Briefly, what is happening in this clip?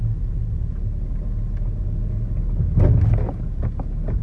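First-generation Lexus IS300's 2JZ-GE inline-six idling steadily through a Flowmaster resonator and the stock muffler: a low, even exhaust rumble.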